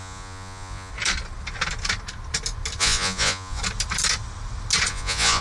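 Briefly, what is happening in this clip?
Metal sockets and tools clinking and clattering in an irregular run of sharp clicks as someone rummages for a socket adapter.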